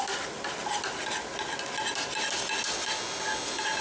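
Alfredo sauce sizzling as it is poured over sautéed mushrooms in a hot skillet: a steady hiss with many irregular sharp crackles.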